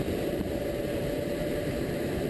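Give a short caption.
Electric indoor go-kart running at racing speed, heard from a helmet-mounted camera: a steady motor whine that rises and falls slowly in pitch as the kart speeds up and slows for the corners, over a constant loud rushing noise.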